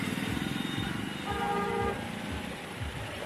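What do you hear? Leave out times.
Busy street traffic with vehicle horns.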